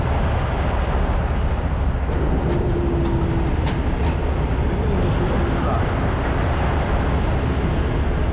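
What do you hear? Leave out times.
A car ferry's engines running with a loud, steady low rumble, heard from the vehicle deck.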